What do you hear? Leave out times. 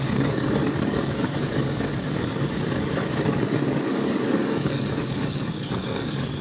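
Gas burner flame burning steadily, a continuous rushing noise with a faint high whistle and a few brief surges, as it fires a platinum overglaze onto a ceramic bowl.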